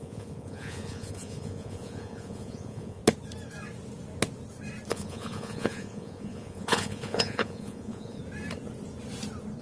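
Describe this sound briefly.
A large knife chopping through a carp onto a wooden block.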